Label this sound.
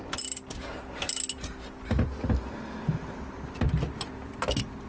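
metal parts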